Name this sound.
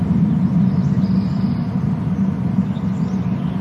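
rumble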